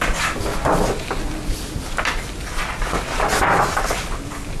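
Paper pages of an old magazine being handled and turned over, a few short rustles, the loudest about three and a half seconds in.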